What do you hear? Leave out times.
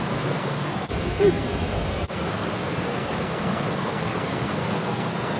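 Cave waterfall: a steady, even rush of falling water.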